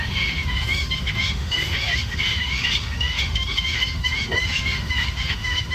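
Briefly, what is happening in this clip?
Birds chirping over and over in quick high chirps, over a low rumble of wind.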